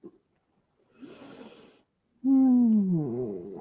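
A breath in, then a drawn-out spoken "All…" from a person's voice, sliding down in pitch for about a second and a half.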